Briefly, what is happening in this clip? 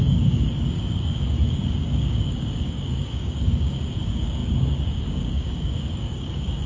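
Crickets chirring in a steady, unbroken high drone over a low, uneven rumble.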